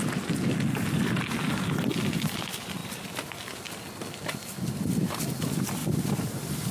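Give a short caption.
Bicycle tyres rolling over a crushed-gravel trail strewn with dry leaves: an uneven crunching and crackling with many small clicks.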